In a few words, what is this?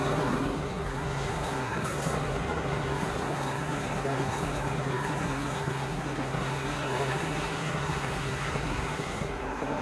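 traffic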